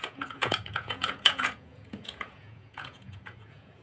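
Small plastic clicks and taps from a screwdriver working the screw of a toy RC car remote's plastic battery cover as the cover is loosened and lifted off. A quick run of clicks comes in the first two seconds, then a few scattered ones.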